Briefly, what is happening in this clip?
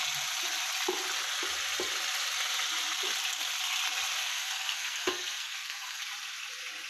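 Marinated beef pieces hitting hot oil in a non-stick wok and frying.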